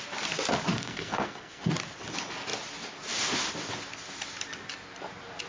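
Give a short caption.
Plastic packaging crinkling and rustling, with sharp clicks and knocks as a plastic toy is handled and lifted out of its cardboard insert tray.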